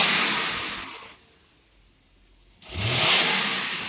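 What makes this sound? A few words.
car engine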